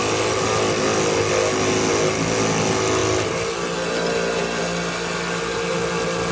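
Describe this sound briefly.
Jig Saw Jr. toy electric scroll saw running steadily as thin strips of wood are pressed down and fed through its blade. Its sound shifts several times as the cut goes on.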